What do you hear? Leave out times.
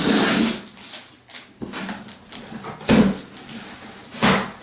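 Cardboard shipping box being opened by hand.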